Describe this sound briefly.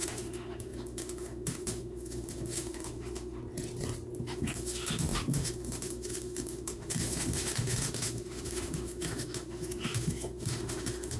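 Two small dogs play-wrestling on a laminate floor: claws clicking and scrabbling, bodies scuffling, and panting, in short irregular bursts.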